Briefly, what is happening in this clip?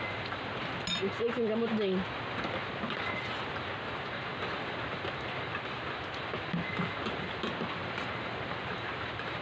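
Metal spoons and forks clinking and scraping against plates and bowls during a meal, in short scattered clicks over a steady background hiss.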